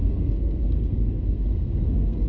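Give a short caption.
Steady low rumble of engine and airflow noise heard inside the cabin of a Boeing 737-800 on its approach to land, with its CFM56-7B engines running. The noise holds level throughout, with no distinct events.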